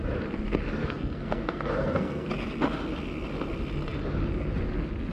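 Mountain bike being ridden: steady rolling tyre and wind noise, with a few sharp clicks and rattles from the bike.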